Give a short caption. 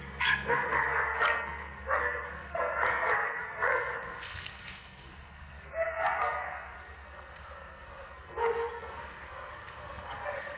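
Small dogs barking and yipping as they play-fight.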